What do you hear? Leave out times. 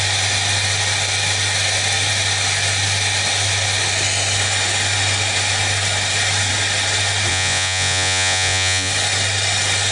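Steady hiss of a BST-100 butane gas soldering iron burning with its tip lit, over a low steady hum.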